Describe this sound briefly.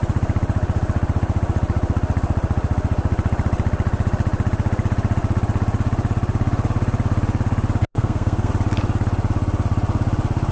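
Royal Enfield Bullet 500 EFI's single-cylinder engine running steadily under way, a low exhaust beat heard from the saddle.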